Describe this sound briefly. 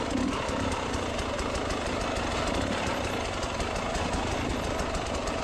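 Enduro dirt bike engine running at low speed while the bike picks its way over rocks.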